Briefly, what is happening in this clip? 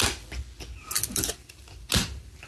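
A stack of football trading cards being flipped through by hand, each card slid off the top of the stack: about a dozen short, crisp card slides and flicks at an irregular pace, with brief pauses between them.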